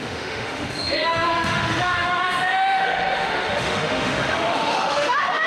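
Football kicked and bouncing on a sports-hall floor, echoing in the large hall. From about a second in, a loud, long, steady pitched tone sounds over the play.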